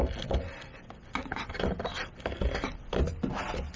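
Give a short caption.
Hand carving tools, a small gouge and a carving knife, cutting into cottonwood bark: short scraping, clicking cuts in bunches of a few strokes, with pauses between the bunches.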